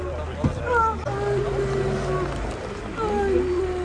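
A woman's voice held in long, drawn-out, slowly falling calls with no clear words, about three in a row, over a steady low rumble.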